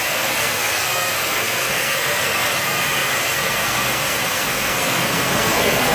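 Steady, even background hiss, joined by a low steady hum about four and a half seconds in.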